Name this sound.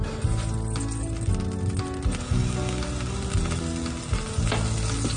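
frying food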